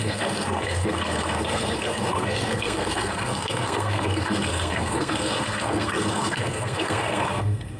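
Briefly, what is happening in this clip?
Hand-milking a cow: rapid, rhythmic squirts of milk from the teats hissing into a bucket already partly full of frothy milk.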